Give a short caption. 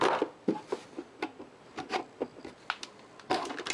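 A cardboard motherboard box and its cardboard insert being handled: irregular scrapes, taps and rustles.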